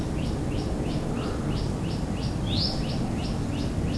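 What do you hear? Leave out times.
Outdoor ambience.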